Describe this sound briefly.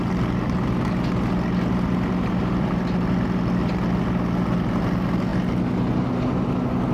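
Wood chipper's engine running steadily.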